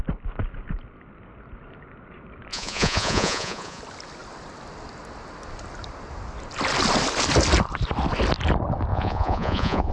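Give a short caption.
A swimming dog's splashing and sloshing through river water, heard at water level from a camera strapped to its back, with a dense run of irregular splashes and paddling strokes.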